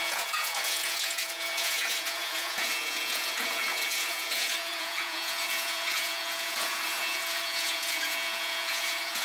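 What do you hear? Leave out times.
Yanmar mini excavator with a hydraulic crusher jaw breaking up brick and concrete walls. Masonry cracks and crumbles and rubble falls in an irregular run of sharp knocks and crunches, over a steady whine from the machine.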